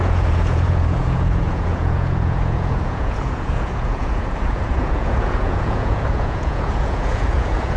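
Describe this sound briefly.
An engine running with a steady low drone over a constant wash of noise.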